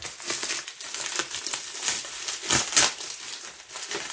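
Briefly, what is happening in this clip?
Clear plastic wrapping crinkling and rustling as it is handled and pulled open, in irregular crackles.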